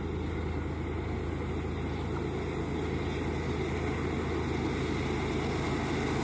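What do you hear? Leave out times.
Diesel locomotives of a Union Pacific freight train working hard up a grade.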